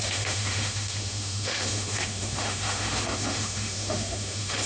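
A few knocks and clatters of cooking utensils, the loudest about one and a half seconds in and near the end, over a steady low hum.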